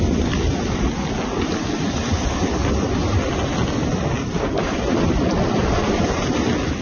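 Steady rushing wind noise on the microphone as the filmer moves down a snowy slope, blended with the hiss of sliding over snow.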